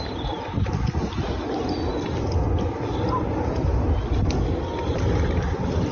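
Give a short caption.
Outdoor lakeside ambience: wind rumbling on the microphone over lake water lapping against rocks.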